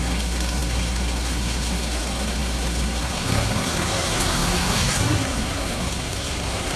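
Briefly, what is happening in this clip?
Jeep CJ5 engine running, with new spark plugs and a new valve cover gasket.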